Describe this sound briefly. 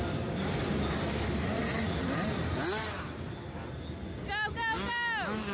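Several dirt bike engines racing, revving up and down as the riders go through the jumps and corners.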